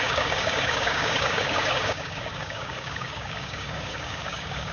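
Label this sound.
creek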